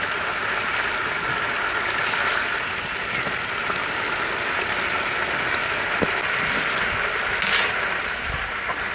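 Large wok of liquid boiling, a steady bubbling hiss, while whole eggplants and green peppers are lifted out with a wire strainer. A short sharp click comes a little past halfway, and another brief sharp sound comes near the end.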